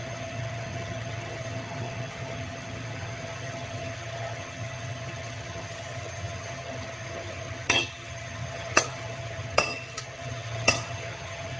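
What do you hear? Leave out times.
A utensil knocking and clinking against a bowl several times as boiled greens are put into it.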